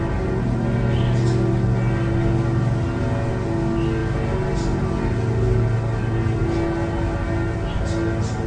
Pfungststrasse, Frankfurt, Germany - Sunday morning bells
distant bells and birds.